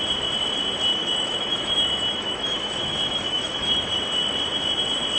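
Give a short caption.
A steady high-pitched tone, two close pitches together, starts suddenly and holds unchanged over a constant rushing hiss.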